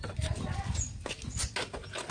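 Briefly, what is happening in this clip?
Irregular metal clicks, taps and scrapes of a hand tool working the rear chain adjuster and axle end of a motorcycle swingarm.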